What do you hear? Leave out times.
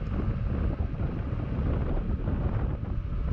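Wind buffeting the microphone of a handlebar-mounted camera on a moving e-bike, a steady low rumble throughout.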